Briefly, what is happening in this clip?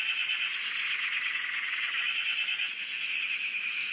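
Frog chorus.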